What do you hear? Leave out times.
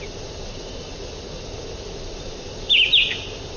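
Small songbird giving short, sharp calls in three bouts, over the steady rush of a forest creek.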